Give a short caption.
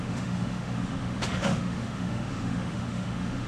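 Steady low electric hum of pumps running in a pool equipment room.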